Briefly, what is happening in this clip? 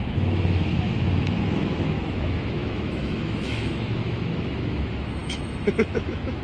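Street traffic with a city transit bus's engine running as it passes, over a steady rumble of cars.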